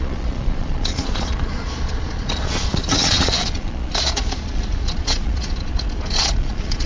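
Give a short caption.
Semi truck's diesel engine idling with a steady low hum.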